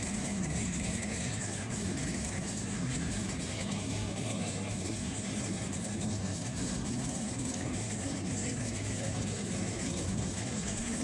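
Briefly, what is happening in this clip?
1984 Chevrolet Monte Carlo SS's V8 idling steadily through its exhaust.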